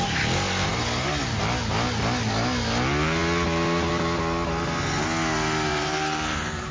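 KTM Super Duke R's V-twin engine revved in quick blips, then climbing and held at high revs with a brief dip about four and a half seconds in, while the rear tyre spins in a smoky burnout. The revs ease off near the end.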